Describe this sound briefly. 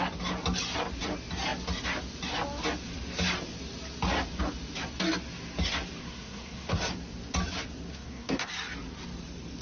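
Food sizzling on a flat iron teppan griddle.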